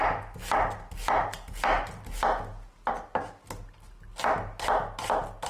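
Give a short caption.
A chef's knife slicing vegetables, button mushrooms among them, on a wooden cutting board.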